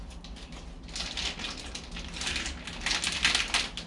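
Plastic packaging of carne seca (dried salted beef) crinkling as it is handled, in a few short bursts of crackly rustling.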